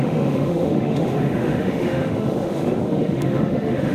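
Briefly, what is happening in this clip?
Gas hand torch burning with a steady, loud rushing noise as its flame heats a soldered copper reducer fitting to melt the solder so the fitting can be pulled off.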